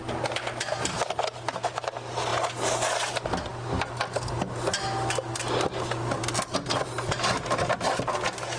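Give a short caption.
Steel fish tape being fed off its reel and pushed through a drilled hole in a wooden bookshelf: a dense, continuous run of quick clicks, scrapes and rattles of metal against wood.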